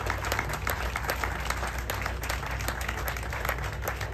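Audience applauding: a crowd clapping.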